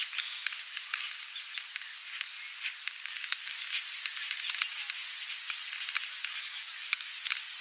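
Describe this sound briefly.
Outdoor field ambience: a steady hiss with scattered sharp ticks.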